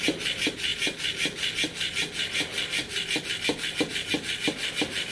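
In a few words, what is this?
flopping fish toy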